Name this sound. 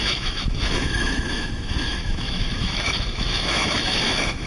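skiing on snow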